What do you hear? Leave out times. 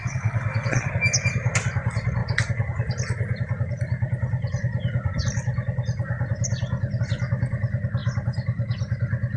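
A small engine runs steadily with a low hum and a fast, even ticking.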